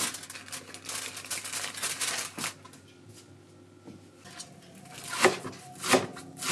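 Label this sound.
aluminium foil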